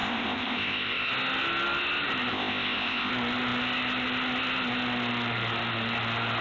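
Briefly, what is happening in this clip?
Lola T496 racing car's engine heard from onboard at full race effort.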